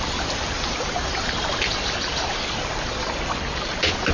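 Small laser-cut MDF puzzle pieces clicking and tapping as they are handled: one light click about two seconds in, then three quick clicks near the end, over a faint steady hiss.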